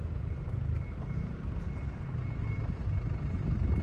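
Street ambience: a steady low rumble of road traffic.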